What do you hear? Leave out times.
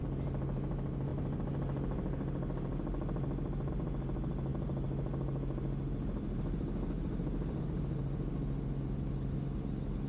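Helicopter in flight: a loud, steady drone of engine and rotor noise with a strong low hum that holds one pitch.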